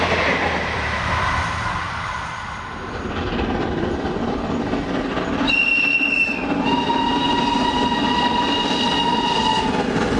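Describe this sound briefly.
Steam train running at speed: ex-GNR(I) compound 4-4-0 'Merlin' with its coaches rumbling and clattering over the rails.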